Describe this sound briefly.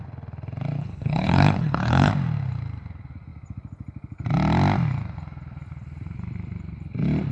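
Quad ATV engine being ridden hard.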